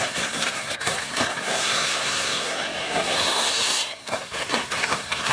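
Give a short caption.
Lifting steam injector on a boiler blowing steam out of its overflow with a steady, crackling hiss, not yet picking up water.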